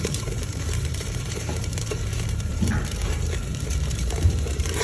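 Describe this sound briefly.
Wooden spatula stirring and scraping thick semolina halwa in a clay pot, with scattered clicks and knocks against the pot. The soaked semolina sizzles as it fries in hot sugar syrup and oil. A steady low rumble runs underneath.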